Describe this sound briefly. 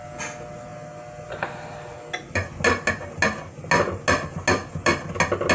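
A utensil stirring melting goat milk soap base in a saucepan, knocking and scraping against the pan. A couple of single clicks come first.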